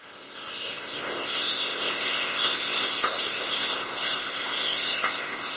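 Small birds chirping and twittering in short repeated notes over a steady hiss of rain, fading in over the first second.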